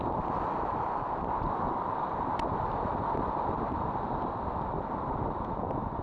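Sea surf surging and breaking over shoreline rocks, with wind buffeting the microphone: a loud, steady rushing noise. A single sharp tick about two and a half seconds in.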